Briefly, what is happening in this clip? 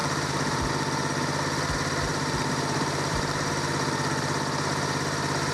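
Freshly installed replacement engine of an Alpha moped, a single-cylinder four-stroke, idling steadily at an even speed.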